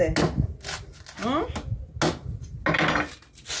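Dry corn husks being torn off a fresh ear of corn by hand: several short, sharp crackling rips.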